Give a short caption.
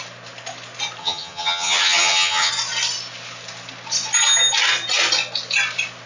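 Foil trading-card packs being torn open and crinkled by hand, with the cards inside snapping and sliding against one another.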